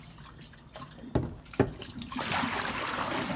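Two knocks about a second in, then water pouring out of a filled container in a steady stream from about halfway through.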